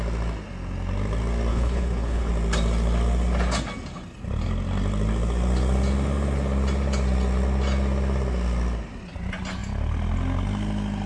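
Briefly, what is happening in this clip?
JCB 4CX backhoe loader's four-cylinder diesel engine working under load as the machine drives through mud and moves soil with its front bucket.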